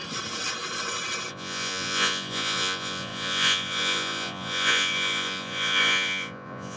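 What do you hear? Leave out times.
Rag pad pressed by hand against a large log spinning on a wood lathe, sanding the turned surface: a rasping, rubbing hiss that swells and fades, with the lathe running underneath. The sound changes abruptly a few times.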